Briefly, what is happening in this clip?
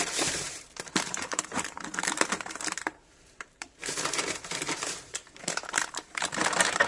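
Plastic snack wrappers and packets crinkling and rustling in long stretches as they are handled and stacked on a shelf, with a few short pauses.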